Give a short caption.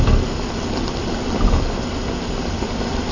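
Ramen broth boiling in a pan on a portable gas stove, a steady bubbling hiss.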